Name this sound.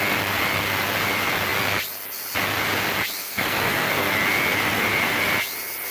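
ultrasonic cleaner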